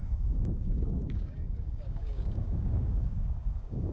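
Wind buffeting the microphone in a steady low rumble, with faint voices and a couple of light clicks in the first second or so.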